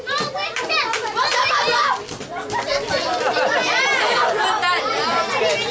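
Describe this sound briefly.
Many children's voices chattering and calling out over one another, high-pitched and overlapping, in a large room.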